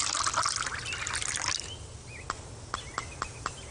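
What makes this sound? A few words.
pouring liquid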